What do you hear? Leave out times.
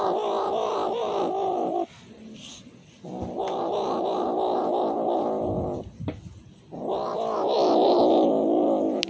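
Kitten growl-yowling with a mouthful of meat as it chews.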